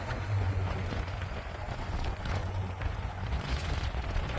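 Cars driving side by side at road speed, heard from inside a moving car: a steady low engine and tyre rumble with wind noise over it.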